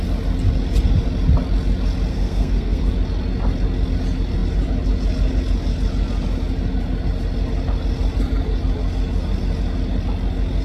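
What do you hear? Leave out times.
An engine idling steadily, a low even hum.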